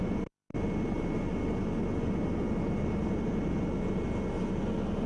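Steady engine and airflow noise of an aircraft, heard from inside the cabin, with a faint steady high whine. The sound drops out completely for a moment about half a second in.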